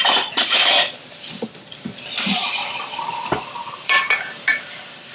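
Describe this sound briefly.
A small metal saucepan and utensil clinking and knocking against a blender jar and the countertop as melted butter is poured in and the pan is set down.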